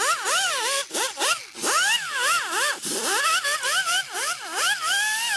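Pneumatic straight die grinder with a small wire wheel, scrubbing rust and grime off a cast brake caliper. Its whine dips and climbs back up two or three times a second as the wheel bites into the metal, over a gritty scratching hiss.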